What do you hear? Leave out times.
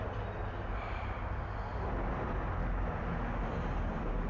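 Steady outdoor city ambience picked up by the camera microphone: a low rumble like distant traffic under an even hiss, with no single event standing out.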